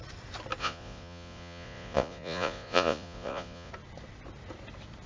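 A handful of sharp creaks and knocks from an ATV tire and its rim as a truck's wheel bears down on the sidewall to break the bead.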